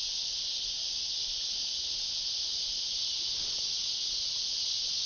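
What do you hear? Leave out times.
Steady, unbroken chorus of insects such as crickets or katydids, a high even hiss that neither rises nor fades.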